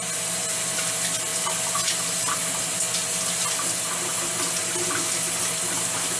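Kitchen tap running steadily into a stainless steel sink, the water splashing over a sweet potato being rinsed by hand under the stream.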